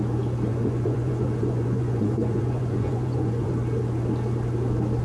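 Aquarium filter running: a steady low hum with water trickling and bubbling.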